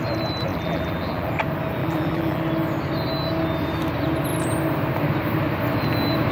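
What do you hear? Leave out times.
Distant diesel locomotive approaching: a steady low engine drone that slowly grows louder.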